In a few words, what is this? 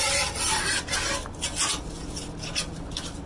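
spatula scraping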